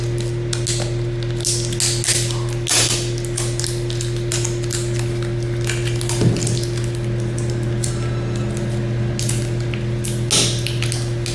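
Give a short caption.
A cardboard smartphone box being opened by hand: scattered clicks and scrapes as the seal and lid are worked loose.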